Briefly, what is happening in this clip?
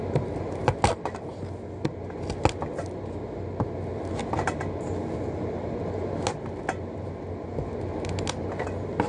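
Kitchen knife cutting onion and garlic on a cutting board: irregular sharp taps of the blade on the board, with some scraping, over a steady low hum.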